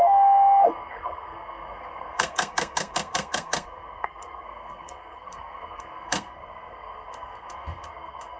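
Icom IC-720 HF transceiver receiving band hiss through its speaker. Near the start a whistle swoops up and down, then holds steady for about a second. A couple of seconds later comes a rapid run of about ten clicks, some seven a second, as the bands are stepped through, and one more click follows near the end.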